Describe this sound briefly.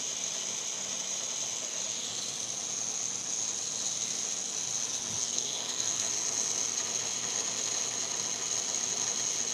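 A small battery-powered toy spider's motor and gears whirring steadily as it crawls, with a high-pitched whine over a faint low hum.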